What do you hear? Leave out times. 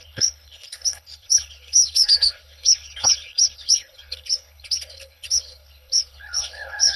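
Brown rock chats chirping at the nest.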